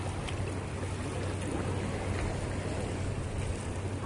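Shallow seawater washing and trickling steadily over the shore.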